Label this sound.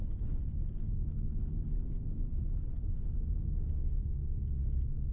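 car engine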